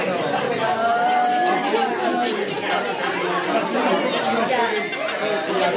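Chatter of many people talking at once, overlapping conversations throughout.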